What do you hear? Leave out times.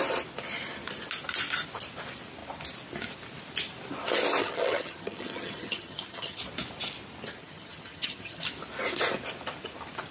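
Close-miked eating: chewing mouthfuls of pani bhat (rice soaked in water) and crunching fried snack chips, in irregular bursts of crisp crunches with chewing and pauses between.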